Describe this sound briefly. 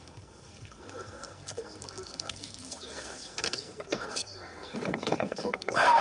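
Scattered small clicks and handling noises.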